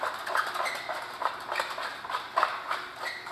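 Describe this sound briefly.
Electrician's steel fish tape being run through its plastic reel by hand: a continuous rattling scrape full of quick clicks.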